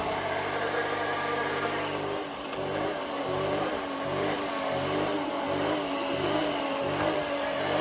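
Chevy Suburban V8 held at high revs through a tire-smoking burnout. The engine pitch wavers up and down, pulsing about twice a second from around two and a half seconds in. Near the end it falls as the revs come down.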